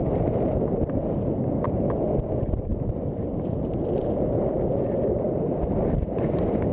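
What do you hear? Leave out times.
Wind rushing over a camera microphone on a paraglider in flight: a loud, steady low rumble of buffeting air that dips briefly and picks up again, with a few light clicks.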